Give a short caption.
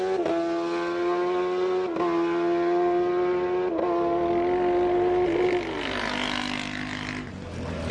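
Drag-racing motorcycle engines. One bike sits at a low steady run.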